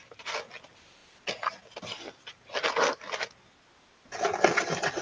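Hands handling paper and craft supplies on a work table: short, scattered bursts of rustling with light knocks, growing denser near the end.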